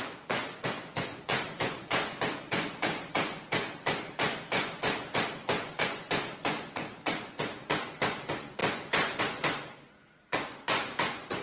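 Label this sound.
hammer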